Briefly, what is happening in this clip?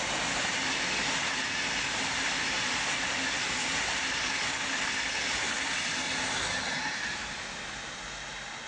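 A Pendolino high-speed electric train approaching, growing steadily louder.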